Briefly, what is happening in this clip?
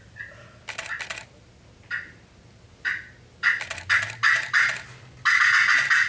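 Friction turkey call imitating a hen's fly-down cackle: a few spaced, sharp clucks.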